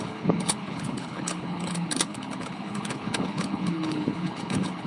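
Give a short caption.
Scattered clicks and light metallic rattles of bolts, an Allen key and the steel backrest brackets of a Tomaz Blaze X Pro gaming chair being handled and fitted, over a steady low hum with a few slow rising and falling tones.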